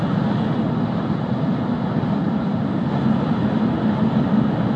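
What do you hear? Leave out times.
Steady running noise inside a passenger car of an E5 series Shinkansen travelling at speed: an even, low rumble with no breaks.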